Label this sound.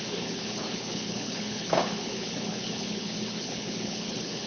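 room noise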